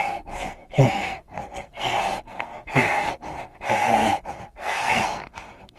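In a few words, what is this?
hyena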